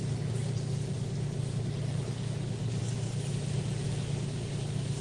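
Steady low mechanical hum, unbroken and even in level.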